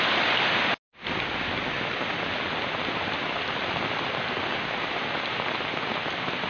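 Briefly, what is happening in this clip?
Steady rain falling, a dense even hiss.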